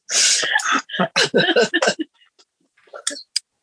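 People laughing: a breathy burst of laughter, then a quick run of short laughing pulses that dies away about halfway through. A few faint clicks follow near the end.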